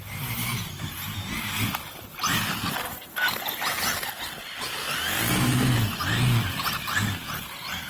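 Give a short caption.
Traxxas Slash monster-truck conversion's brushless 2200kv motor on a Castle Mamba Monster 2 controller and 4S battery, whining up and down in pitch as the RC truck speeds up and slows while its tires dig through snow.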